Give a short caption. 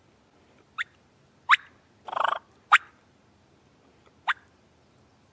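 Turkey calls: single sharp clucks and short runs of yelps, in quick series of three and five notes, with a few longer, fuller calls between them. The calls come in spells with pauses between.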